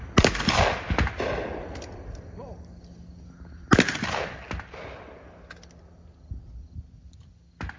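Two gunshots about three and a half seconds apart, each followed by a trailing echo.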